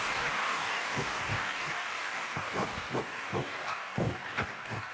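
Audience applause that fades over the first couple of seconds, followed by a run of soft, evenly spaced thuds about two to three a second, in step with a performer jogging across the stage.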